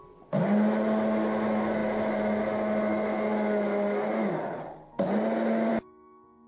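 Hand-held immersion blender running in a pot of soft cooked zucchini and broccoli: a steady motor whine for about four seconds that winds down, then a second short burst of under a second before it stops.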